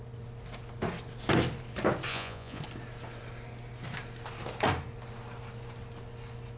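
A handful of sharp clicks and clatters, the loudest about one, one and a half and four and a half seconds in, over a steady low electrical hum.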